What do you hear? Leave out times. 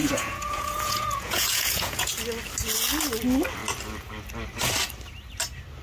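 A handful of sharp knocks and thuds.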